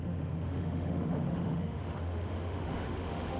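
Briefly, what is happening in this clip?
Bobcat skid-steer loader's diesel engine running steadily as it scrapes out a manure alley.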